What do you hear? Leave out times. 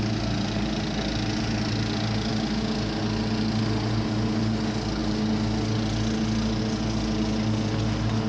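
Steady low mechanical hum made of several even tones at a constant level.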